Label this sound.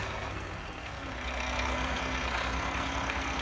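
diesel engine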